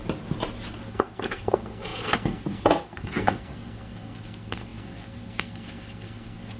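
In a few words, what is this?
handling noise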